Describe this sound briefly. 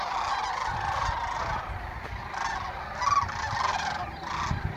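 A large flock of geese calling continuously, a dense chorus of many overlapping honks.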